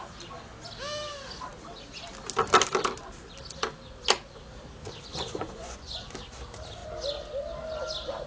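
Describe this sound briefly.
Outdoor birds calling.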